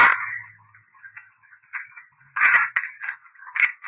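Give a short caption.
Playback through a Panasonic IC voice recorder's small built-in speaker.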